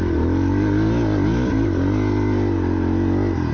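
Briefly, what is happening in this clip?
Dirt bike's single-cylinder four-stroke engine running under load up a hill climb, its pitch wavering slightly as the throttle works.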